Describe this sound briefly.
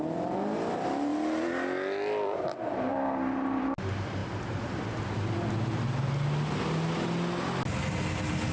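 Car engines revving hard and accelerating away one after another, the pitch climbing again and again as they run up through the gears. The sound switches abruptly from one car to the next several times.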